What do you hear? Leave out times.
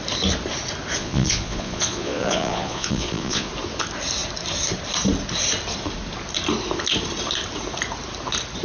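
Close-miked chewing and mouth sounds of a person eating vegetable chowmein noodles, with many short, irregular clicks throughout.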